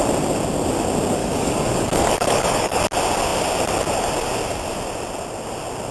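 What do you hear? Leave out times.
Wind rushing over the microphone of a hood-mounted camera on a 2007 Subaru Forester XT driven hard through an autocross course, mixed with the car's turbocharged flat-four engine.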